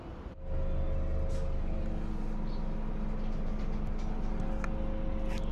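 Bus engine heard from inside the passenger cabin: a steady low rumble with a constant hum and a few light rattles. It starts abruptly about half a second in, after a short quieter stretch.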